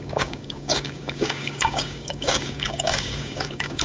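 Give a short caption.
Close-up chewing of fermented skate (hongeo), with irregular wet crunches and clicks as the cartilaginous flesh is bitten and ground, over a faint steady low hum.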